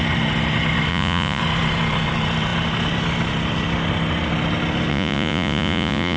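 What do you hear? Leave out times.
An engine running steadily at an even speed: a low, unbroken hum.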